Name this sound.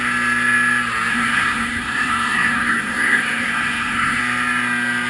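snowmobile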